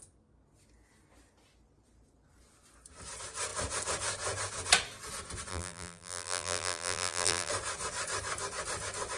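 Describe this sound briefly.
Green scouring pad scrubbed back and forth against a toaster oven's door in three long spells with short pauses between.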